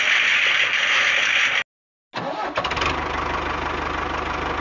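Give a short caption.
Small motor of a homemade miniature tractor running in stretches.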